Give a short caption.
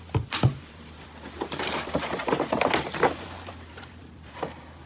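Plastic bubble tea cups and a paper takeaway bag being handled on a desk.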